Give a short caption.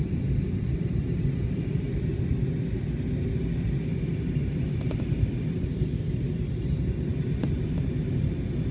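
Steady cabin rumble of a jet airliner in flight, heard from a window seat: engine and airflow noise, unchanging throughout.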